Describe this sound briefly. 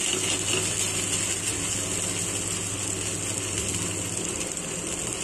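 Sago-and-potato roti dough sizzling steadily on a hot tava as it is patted flat and cooks.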